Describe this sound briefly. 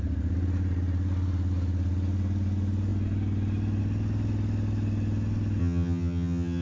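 Can-Am ATV engine running loud and steady at low revs, its note rising and falling a little with the throttle.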